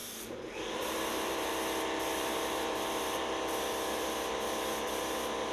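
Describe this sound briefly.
Compressed-air paint spray gun hissing as it sprays.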